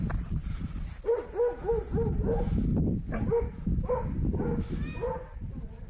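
Kangal shepherd dog barking in a quick run of short calls starting about a second in, over a low rumble of wind on the microphone.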